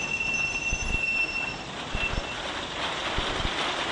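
Wooden roller coaster lift hill: a steady high squeal for the first couple of seconds over irregular low knocks, then the clatter of the train climbing on the lift chain builds about three seconds in.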